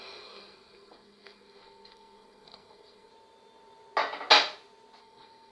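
Metal tube pudding mould set down on a hard surface: two short clattering knocks about three and a half seconds in, a fraction of a second apart.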